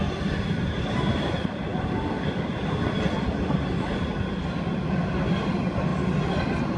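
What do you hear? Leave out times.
Freight train of coal hopper wagons rolling past at close range: a steady loud rumble of wheels on rail.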